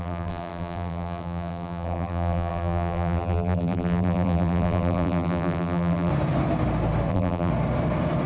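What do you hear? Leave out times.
Volvo B9TL double-decker bus heard from the upper deck while under way.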